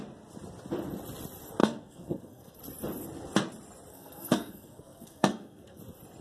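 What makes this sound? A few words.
knocking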